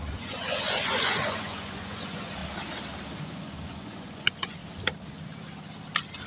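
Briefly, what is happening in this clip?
A small engine running steadily with a low hum.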